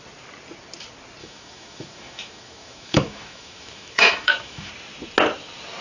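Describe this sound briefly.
A fork and knife clinking and knocking against pewter and ceramic plates as a piece of steak is served.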